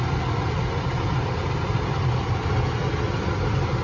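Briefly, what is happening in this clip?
A steady low rumbling hum with faint steady tones over it, unchanging throughout.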